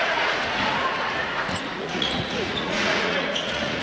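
A basketball being dribbled on a hardwood court over the steady background murmur of the gym.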